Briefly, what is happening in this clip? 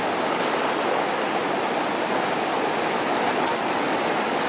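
Whitewater of the Montmorency River swollen with spring runoff, rushing over rock ledges and spillways: a steady, unbroken rush of water with no pauses or changes.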